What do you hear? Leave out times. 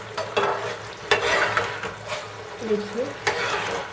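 Spatula stirring and scraping thick semolina halwa in a metal pan over a high gas flame, with irregular scrapes and taps against the pan over a steady sizzle. The halwa is thickening as the water cooks off.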